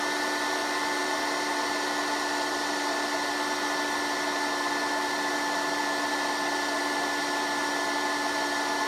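Heat gun running on high heat: a steady rush of blown air with a steady motor whine, shrinking heat-shrink tubing onto a Deans connector. It is switched off at the very end.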